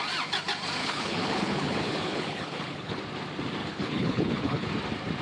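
An engine starting, with a few sharp clicks in the first second, then running steadily.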